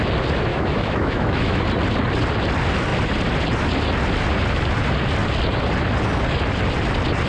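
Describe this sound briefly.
Heavy wind buffeting the microphone of a camera mounted on a 2018 Honda Goldwing riding at road speed, a steady loud rush over low road and engine rumble.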